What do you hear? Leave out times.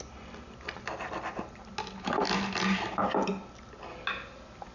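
Cutlery clinking and scraping on plates as food is served and cut.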